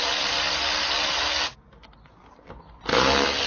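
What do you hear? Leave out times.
Cordless Ryobi electric ratchet with a 10mm socket, running to undo bolts from a car's roof channel.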